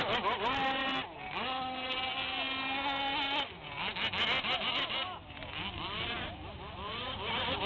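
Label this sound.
RC boat engine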